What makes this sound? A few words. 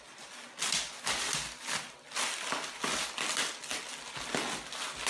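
bubble wrap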